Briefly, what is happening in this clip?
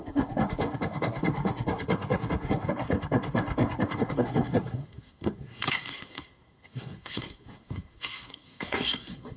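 A euro coin scratching the coating off paper scratch cards. Short scrapes and sharp ticks come first.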